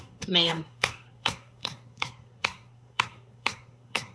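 Red fox making a rhythmic chatter of short, sharp clicking sounds, about two and a half a second.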